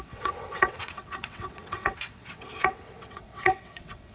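Knife blade striking into a length of bamboo as it is split into weaving strips: five sharp knocks, each ringing briefly, about one a second, with lighter ticks and scraping between them.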